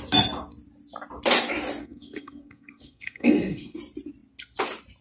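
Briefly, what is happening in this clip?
Metal fork clinking and scraping against a ceramic bowl in quick runs of sharp clicks.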